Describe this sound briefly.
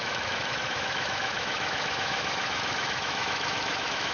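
Vintage Fordson Standard tractor's four-cylinder side-valve petrol-paraffin engine running steadily under load, pulling a trailed plough.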